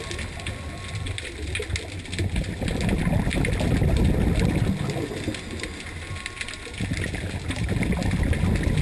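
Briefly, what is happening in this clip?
Scuba diver breathing through a regulator underwater: a short faint hiss of inhalation.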